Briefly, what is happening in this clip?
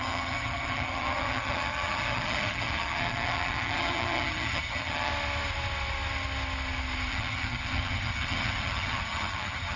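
Yamaha R6 sport bike's inline-four engine running at speed, its pitch rising and falling with the throttle through the curves, over steady wind rush on the camera.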